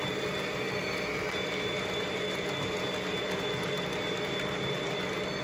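Model electric trains running on the layout's track: a steady rumble of wheels and motors with a faint high whine.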